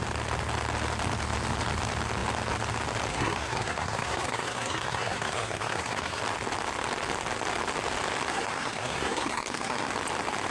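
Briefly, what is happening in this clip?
Steady rain falling over an open grassy field, an even hiss that keeps going without a break.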